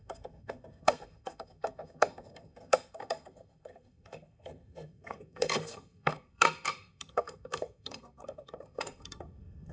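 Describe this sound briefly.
Scattered small clicks and taps of a T20 Torx driver on plastic headlight parts, undoing the screws that hold a Mazda 6 xenon HID igniter to the low-beam projector.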